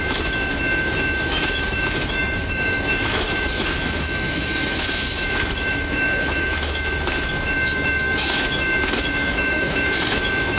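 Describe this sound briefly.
Freight train of enclosed autorack cars rolling past, with a steady rumble and steel wheels clicking over the rail joints, and now and then a clank. A few thin, steady high tones sit over the noise.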